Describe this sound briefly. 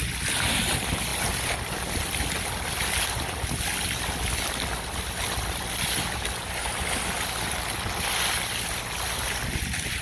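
Sailing trimaran's bow cutting through the water, its bow wave hissing and splashing in surges, with wind buffeting the microphone as a low rumble.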